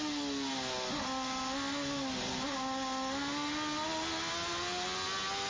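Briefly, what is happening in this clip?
Race car engine heard from inside the cabin during a hillclimb run.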